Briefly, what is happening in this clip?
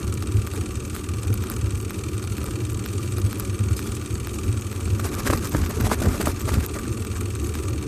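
Wind rumbling over the microphone of a phone carried on a moving bicycle, mixed with the bicycle tyres rolling on asphalt. The rumble is steady and low.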